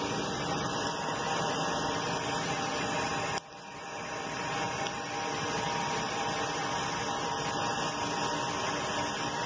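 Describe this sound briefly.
Steady whir of running rooftop air-conditioning equipment, fan noise with a faint hum.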